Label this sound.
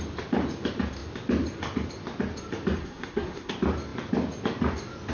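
footsteps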